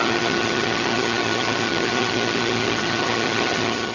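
Steady whooshing noise of a running fan, with a few faint steady tones in it; it cuts off suddenly at the end.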